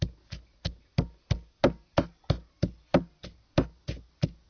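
Wooden pestle pounding garlic and red chilies in a wooden mortar, a steady rhythm of dull knocks about three a second.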